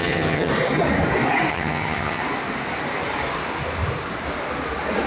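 Water rushing and churning around a river rapids ride raft, a steady rumbling wash that eases slightly partway through.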